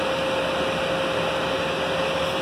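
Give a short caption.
Desktop computer fans running steadily while the CPU is under a stress test: an even whir with a constant hum tone.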